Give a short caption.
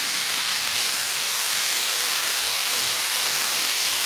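Waterfall with a good flow of water, a steady rushing noise.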